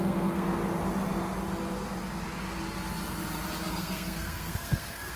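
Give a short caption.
SAB Goblin 420 electric RC helicopter spooling up.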